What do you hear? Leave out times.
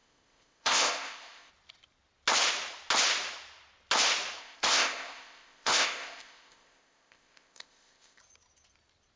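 Handgun shots, each a sharp crack with a short echo.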